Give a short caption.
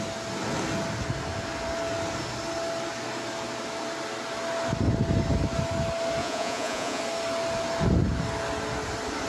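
Vacuum cleaner running steadily with a constant motor whine.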